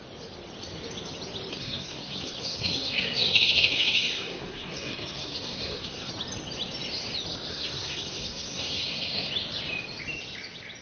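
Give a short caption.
Birds chirping and calling over a steady high hiss.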